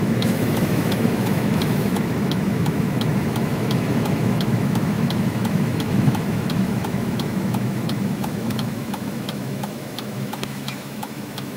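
Car turn-signal indicator ticking steadily, about two clicks a second, over the low hum of the moving car, which quietens near the end.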